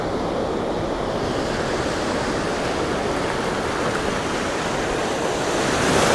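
Ocean surf breaking and washing in over shallow water, a steady rush that swells louder near the end as a wave comes in.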